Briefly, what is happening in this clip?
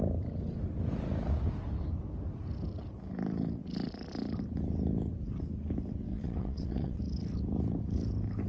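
Domestic cat purring steadily while being stroked.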